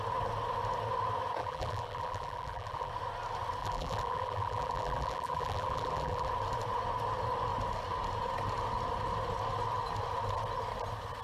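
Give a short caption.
Steady rush of wind and tyre noise from a road bike riding in a racing pack at about 30 mph, with a constant hum and a few sharp knocks from road bumps.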